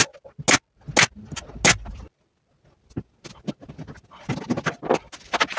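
Pneumatic nail gun firing five quick, sharp shots about half a second apart, driving nails into the wooden frame. Softer knocks and rustling of wooden battens being handled follow later on.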